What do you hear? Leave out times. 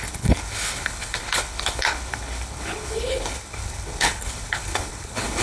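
Plastic back cover of a mobile phone being handled and pressed on, its clips snapping into place: a scattered series of short, sharp clicks, a few of them louder.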